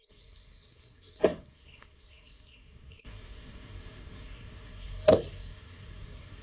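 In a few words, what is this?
container knock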